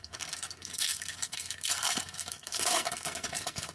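A foil trading-card pack (2019-20 Upper Deck Series 1 hockey) being torn open and crinkled in the hands, with louder crackling tears about one, two and three seconds in.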